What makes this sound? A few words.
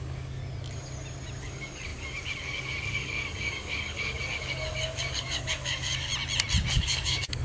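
bird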